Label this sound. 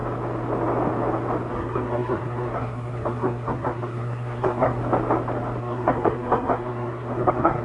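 freight train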